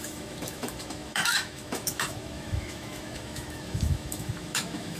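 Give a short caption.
Spoons and forks clinking and scraping on stainless steel plates while eating, in scattered sharp clicks, with a faint steady hum underneath.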